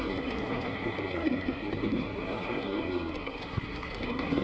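Dirt bike engine running steadily at low speed on a downhill trail, with louder uneven spells about one and a half seconds in and again near the end.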